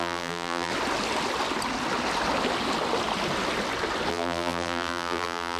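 River water rushing steadily, an even unbroken hiss.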